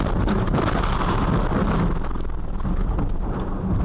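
Car collision heard through a dashcam: a sudden loud crash just after the start, then several seconds of loud, harsh noise with many clicks and knocks as the impact runs on.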